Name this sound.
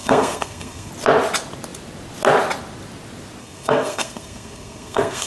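knife chopping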